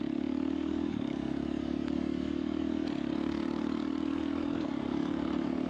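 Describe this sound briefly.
2023 KTM 450 XCF's single-cylinder four-stroke engine.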